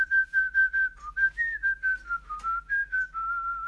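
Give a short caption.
A person whistling a tune: a string of quick notes with small slides, in phrases separated by short gaps.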